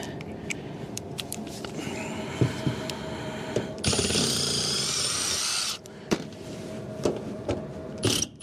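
Cordless Milwaukee M18 impact driver backing screws out of a metal roof panel. It runs in several bursts, the longest about four seconds in and another near the end, with sharp metallic clicks between them.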